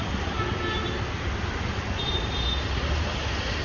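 City road traffic heard from a moving motorbike: a steady low rumble of engines and wind on the microphone, with faint vehicle horn toots twice.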